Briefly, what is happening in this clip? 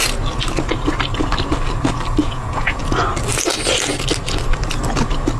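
Close-miked biting and chewing of large marinated black tiger shrimp: the shells crunch and crackle in many small sharp clicks, with a few louder bites.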